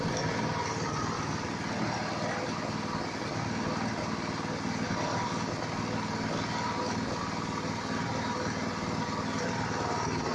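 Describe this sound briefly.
Small single-cylinder Casper engine running steadily, driving a homemade PCP air pump through a reduction gearbox and crank arm.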